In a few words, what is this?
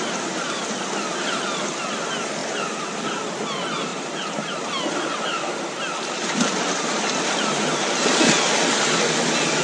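ocean waves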